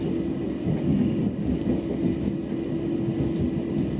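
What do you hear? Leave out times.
Inside a moving electric commuter train: steady rumble of wheels on the rails with a constant hum from the electric drive.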